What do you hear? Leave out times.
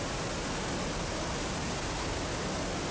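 Sutherland Falls and its whitewater rapids.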